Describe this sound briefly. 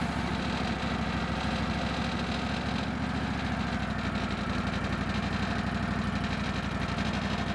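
Wood-Mizer LX150 portable band sawmill running steadily as its blade takes a flattening pass across the tops of upright log rounds.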